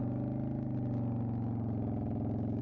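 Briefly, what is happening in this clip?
Motorcycle engine heard from the rider's seat, running at low speed with the revs rising and falling again and again as the bike is ridden slowly through the cones.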